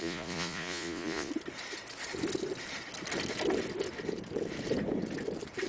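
Bicycle rolling over a bumpy dirt trail: tyres crunching on dirt and the bike rattling and knocking over bumps, with wind buffeting the microphone.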